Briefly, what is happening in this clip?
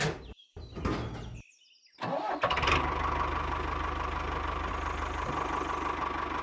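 Small diesel engine of a walking tractor running steadily with a low rumble, after a quick rapid rattling as it starts.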